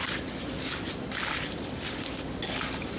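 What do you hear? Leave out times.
Raw tilapia pieces being mixed with seasoning by a gloved hand in a ceramic bowl: faint, irregular wet squishes and rustles.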